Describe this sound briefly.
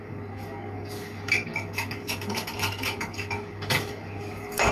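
Scattered light clicks and clinks of kitchen things being handled by a stainless-steel mixing bowl.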